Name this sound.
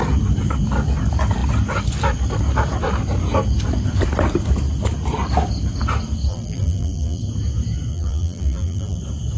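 dogs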